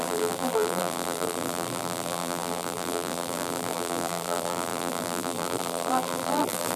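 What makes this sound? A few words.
polar bear splash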